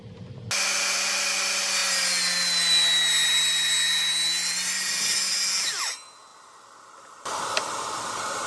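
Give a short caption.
Table saw cutting notches in a wooden block: the blade's whine dips in pitch as it bites into the wood, in two separate passes, with a steady hiss between them. The cutting follows a few short knocks of the wood being handled.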